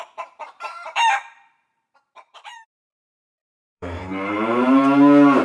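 Chickens clucking in short, clipped calls for about two seconds. After a pause comes one long rooster crow lasting about two seconds near the end.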